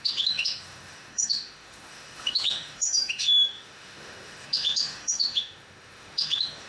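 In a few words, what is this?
songbird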